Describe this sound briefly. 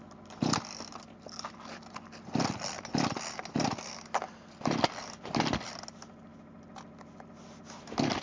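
A cold Stihl chainsaw being pull-started over and over without catching.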